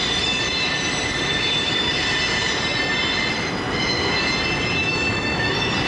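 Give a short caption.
Freight cars of a Norfolk Southern train rolling past, steel wheels squealing on the rails in several steady high tones over the constant rumble of the cars.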